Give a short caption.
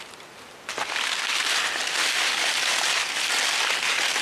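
Dry leaves crushed and rustled by hand in a stone fire ring as tinder.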